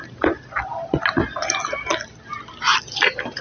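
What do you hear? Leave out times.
Close-up chewing of spicy instant noodles eaten with chopsticks: irregular wet smacks and clicks of the mouth.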